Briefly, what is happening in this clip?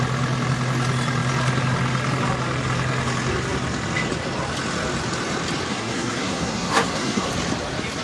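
Steady low engine hum over a faint wash of background noise, with a few faint clicks.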